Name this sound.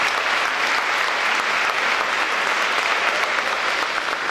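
applause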